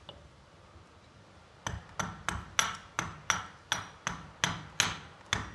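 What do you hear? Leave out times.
Forged Sibin hatchet chopping and shaving a bog oak stick stood on a wooden chopping block.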